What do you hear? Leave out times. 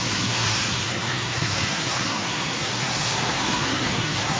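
Steady rushing noise of wind and choppy river water.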